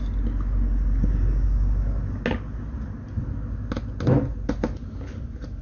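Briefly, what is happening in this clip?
Scattered sharp little clicks and taps of a small precision screwdriver and plastic phone parts, from work on the screws of a Samsung Galaxy A20e's charging-port board.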